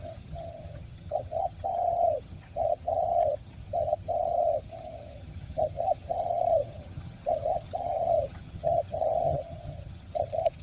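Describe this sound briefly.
Spotted dove (tekukur) cooing without a break: short, low, down-curving coos in groups of two or three, phrase after phrase. It is a decoy bird being trained to lure wild doves.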